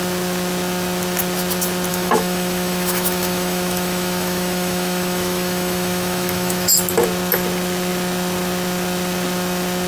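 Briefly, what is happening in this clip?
Steady electrical hum with its overtones, with a few scattered light clicks and taps as greased parts of an antique Ford Model TT screw jack are handled and fitted back together.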